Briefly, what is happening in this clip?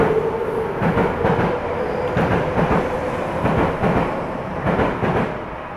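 Tokyo Metro 05 series electric train pulling out of the station: the motor whine rises slowly in pitch over a regular clicking of wheels on rail joints.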